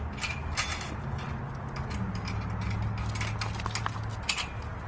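Scattered metallic clinks and rattles from a chain-link kennel gate and a dog's leash and collar hardware being handled, over a steady low hum.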